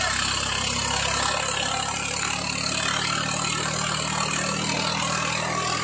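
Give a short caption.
Swaraj 855 FE tractor's three-cylinder diesel engine pulling a loaded trolley.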